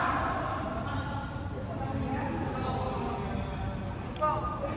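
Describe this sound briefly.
Badminton rackets striking a shuttlecock.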